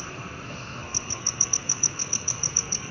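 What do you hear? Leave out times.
Black cricket calling at 20 °C.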